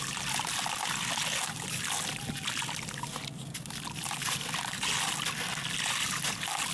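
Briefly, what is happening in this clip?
Hands squeezing and crumbling a wet lump of gritty sandy cement paste: a continuous wet, crackly squelching with many small crunches as crumbs and watery paste drop into the basin.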